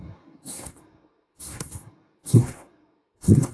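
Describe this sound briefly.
Long wet hair being towel-dried.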